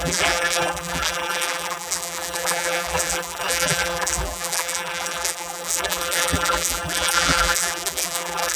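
Bicycle being ridden along a rough paved path, its parts rattling with many irregular clicks and knocks and the odd low thump.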